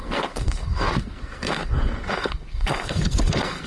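Footsteps crunching on a stony, gravelly dirt trail at a steady walking pace, about two steps a second.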